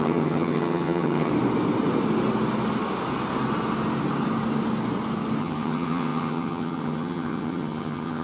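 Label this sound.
bus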